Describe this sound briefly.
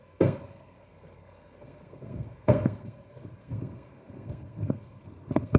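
Rolling pin working pastry on a stainless steel worktop.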